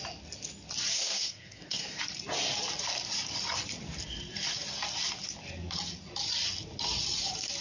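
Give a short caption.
Raw mango pieces coated in oil, chilli and mustard powder being squished and turned by hand in a steel bowl: irregular wet squelching and rustling.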